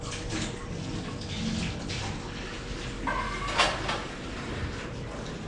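Water running at a kitchen sink with dishes being handled, with scattered clinks. There is a short squeak a little past two and a half seconds in, then a sharper clatter.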